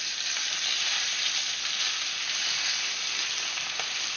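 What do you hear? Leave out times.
Rainbow trout pan-frying in a mix of butter and olive oil.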